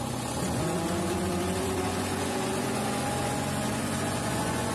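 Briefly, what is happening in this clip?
Loaded dump truck's engine idling.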